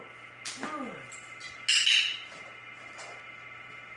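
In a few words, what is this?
clink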